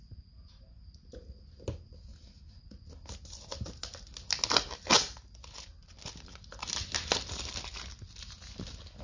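Clear plastic shrink wrap being torn off a small cardboard box and crumpled in the hand. It crackles in dense bursts from about three seconds in, loudest near the middle, with a single click shortly before.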